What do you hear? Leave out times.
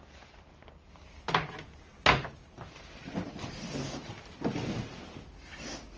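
Wooden crib parts being handled: slatted pine panels and rails knock against each other and slide and rub as they are shifted.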